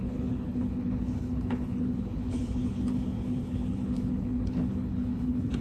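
Steady low hum with two held tones over a rumbling undertone, with a few faint clicks.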